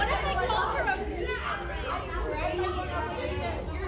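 Several young women chatting and talking over one another, with a steady low hum underneath.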